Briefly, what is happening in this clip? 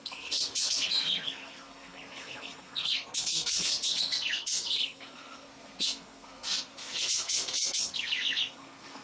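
Budgerigar chirping and chattering in repeated bursts of rapid, high-pitched calls.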